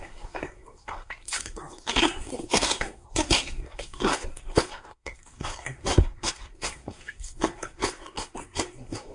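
Close-miked chewing of a spoonful of soy-marinated salmon and rice, with many quick wet smacks and clicks of the mouth.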